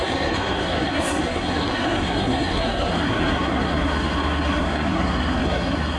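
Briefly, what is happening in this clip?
GBRf Class 66 diesel locomotive's two-stroke EMD engine running with a deep drone as it leads a train of open box wagons round a curve.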